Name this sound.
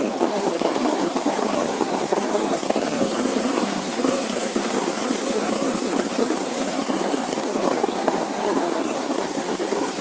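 rain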